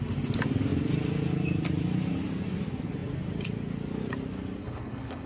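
Shells of rice-field snails being snipped with pliers: several sharp cracks at irregular intervals, about one a second. They sound over the steady low drone of a motor engine running, which is the loudest sound.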